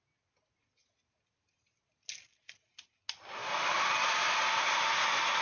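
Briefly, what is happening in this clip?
A few light clicks.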